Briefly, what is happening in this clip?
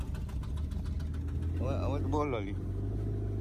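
Car driving on a rough dirt road, heard from inside the cabin: a steady low rumble of engine and tyres.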